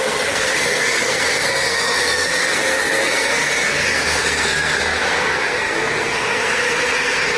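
Indoor racing go-karts running at speed: a steady electric-motor whine that wavers slightly in pitch as speed changes, over tyre and track noise.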